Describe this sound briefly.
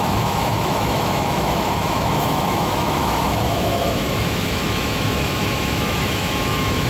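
SCM Tech Z2 CNC woodworking machining centre running, a steady loud machine noise with a constant whine.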